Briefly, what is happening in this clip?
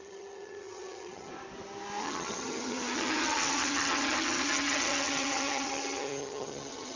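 Historic Formula One racing car engines running at high revs as the cars race past on the straight.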